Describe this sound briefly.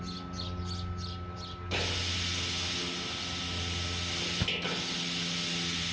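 Plasma cutter torch trigger pulled.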